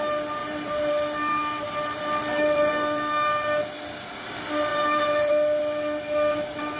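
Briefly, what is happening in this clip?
CNC router spindle whining steadily as its bit cuts a wooden door panel, with a hiss of the cut over the whine.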